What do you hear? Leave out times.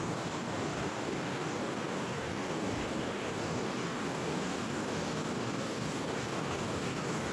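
Waterfall cascading over rocks into a pool: a steady, unbroken rushing of water.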